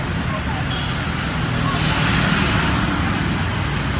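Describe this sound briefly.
Road traffic.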